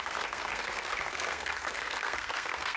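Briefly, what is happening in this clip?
Audience of schoolgirls and nuns applauding.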